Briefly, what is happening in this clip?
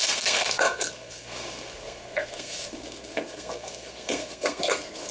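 Handling noise from a small mower tyre being worked on its rim on a mini tyre changer.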